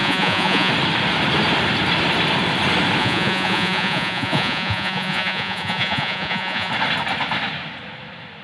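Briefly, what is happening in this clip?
Freight train of covered goods wagons rolling past close by: a steady, loud rumble with steel wheels clattering on the rails.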